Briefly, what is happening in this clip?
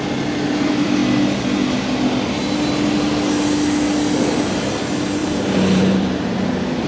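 Steady machinery hum of a large factory hall.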